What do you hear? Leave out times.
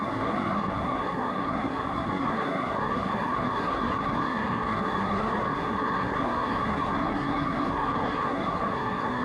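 Aprilia SR 150 scooter's single-cylinder engine running at a steady cruise, mixed with wind and road noise, with a steady high hum over it and no changes in level.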